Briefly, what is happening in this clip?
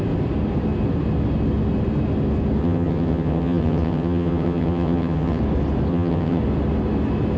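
Steady drone of an Airbus A319's jet engines heard inside the passenger cabin, with a constant hum running through it.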